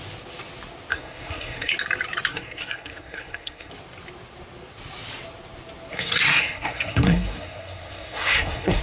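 Milk being poured from a plastic jug into a measuring cup and then tipped into a bowl of dry flour: faint liquid pouring, with a few louder short knocks and a splash in the second half.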